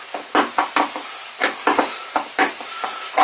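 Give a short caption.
Metal fork pressing around the pastry edge of a pie, its tines tapping on the enamel pie dish rim beneath in a string of sharp, irregular clicks as the lid is crimped down.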